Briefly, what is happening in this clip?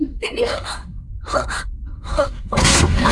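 A woman's short frightened gasps and whimpers, a string of brief breathy cries with pauses between.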